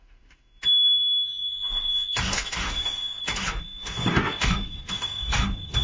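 Yanmar 55 marine diesel being started: the engine panel's alarm buzzer comes on with a steady high tone about half a second in, then the starter cranks the engine in uneven surges.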